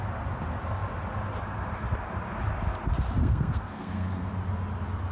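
Handling noise on a handheld camera's microphone as it is moved into a car's cabin: a cluster of low thumps and rumbles about three seconds in, over a steady low hum.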